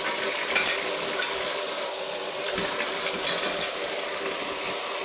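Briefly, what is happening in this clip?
Kitchen faucet running steadily into a bowl of fruit in the sink as the fruit is rinsed under the stream.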